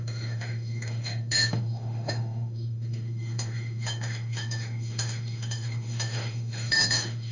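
Metal teaspoon clinking against a ceramic coffee mug as sugar is stirred into the coffee: a run of light clinks, with two louder knocks about one and a half seconds in and near the end.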